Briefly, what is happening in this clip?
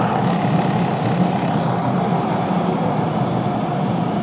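Toronto subway train running on its rails, heard from inside the car.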